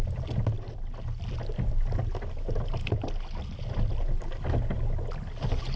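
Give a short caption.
A kayak under way: water splashing and lapping at the hull, over a low, uneven rumble of wind on the microphone.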